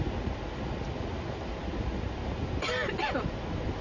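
Steady low road rumble inside a moving car's cabin, with two quick coughs or throat-clearings by a person about three seconds in.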